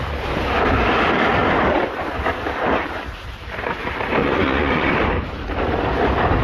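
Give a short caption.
Skis sliding and scraping over packed snow during a downhill run, with wind rushing over the microphone.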